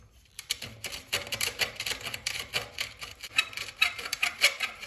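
Chamfer and reamer tool twisted on the cut end of a copper pipe, its blades scraping the edge in a quick, irregular run of clicks that starts about a second in. The pipe end is being deburred and chamfered so it won't catch the press fitting's O-ring.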